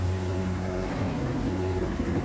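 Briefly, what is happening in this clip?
Motor boat engine running steadily under way, with the rush of the wake and wind.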